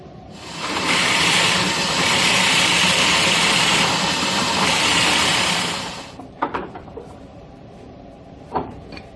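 Drill press running with its bit boring into a wooden block; the steady machine noise rises about half a second in, holds for about five seconds, then dies away. Two short sharp knocks follow.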